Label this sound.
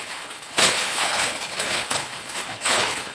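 wrapping paper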